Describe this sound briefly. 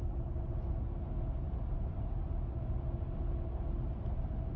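Road and engine noise inside a car's cabin while it drives at steady speed: a continuous low rumble with a faint steady hum over it.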